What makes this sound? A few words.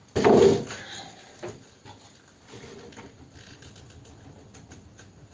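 wood stove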